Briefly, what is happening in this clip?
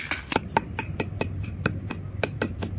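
Dry tamarind pods being beaten with a wooden stick on a wooden board to crack the brittle shells.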